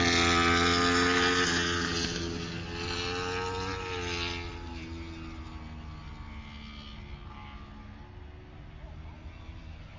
Silverstone Circuit, Towcester, UK - British Motorcycle Grand Prix 2017 ... moto grand prix ...
moto grand prix ... qualifying two ... open lavaliers clipped to chair seat ...
26 August 2017, 14:35